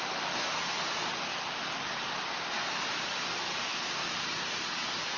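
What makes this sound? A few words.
wind in leaves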